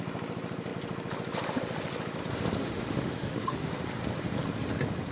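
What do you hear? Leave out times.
Fish thrashing and splashing in shallow water crowded inside a seine net, with a small engine running steadily underneath.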